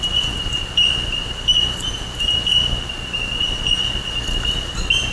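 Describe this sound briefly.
Outdoor field ambience: a steady, high-pitched drone that swells and fades slightly, with frequent short clicks and faint chirps scattered through it.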